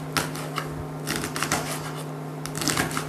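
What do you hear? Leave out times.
Knife chopping fresh mint leaves on a wooden cutting board: irregular quick taps of the blade on the board, over a steady low hum.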